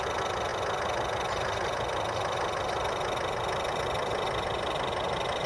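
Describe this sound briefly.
Radio-controlled model lifeboat running steadily under power, with an even, engine-like drone that grows slowly louder as the boat comes closer.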